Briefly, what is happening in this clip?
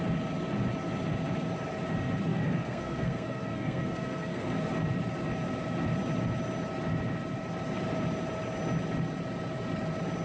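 Helicopter in level flight heard from inside the cabin: a steady, loud drone of rotor and engine with several constant high whining tones over it.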